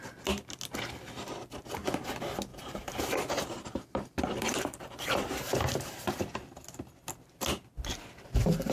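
A knife slitting the packing tape along a cardboard box's seam, then the cardboard flaps opened and handled, with irregular tearing, scraping and rustling and a few sharp clicks.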